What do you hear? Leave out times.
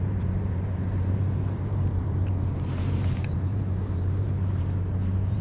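Steady low engine drone running throughout.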